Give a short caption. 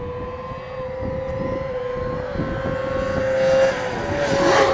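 Racing motorcycle engine held at high revs, its pitch creeping slowly upward.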